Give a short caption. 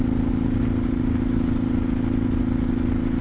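1986 Honda Shadow 700 (VT700C) V-twin engine running steadily at a constant cruising speed, heard close up from on the bike while riding.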